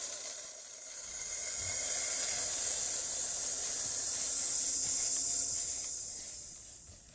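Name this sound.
hiss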